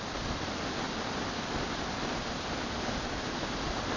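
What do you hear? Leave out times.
Steady rushing noise of airflow buffeting a camera carried on a small aircraft in flight.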